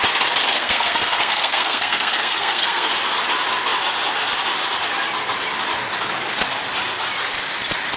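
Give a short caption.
Steel roller coaster cars running along the track close by: a loud, steady rumble and rattle of wheels on steel rail, with rapid clicking throughout.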